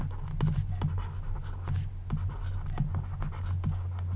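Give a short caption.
A stylus writing by hand on a tablet: faint, irregular scratches and small ticks of the pen strokes, over a steady low hum.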